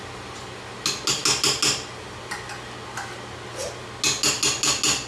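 Two quick runs of sharp metal taps on the rim of a stainless steel stockpot, about five strikes a second: five taps about half a second in, then six more near the end.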